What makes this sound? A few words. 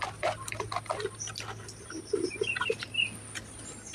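bird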